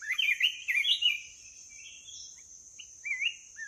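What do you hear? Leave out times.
Black-crested bulbul singing short, quick, warbling phrases in repeated bouts, over a steady high-pitched hiss.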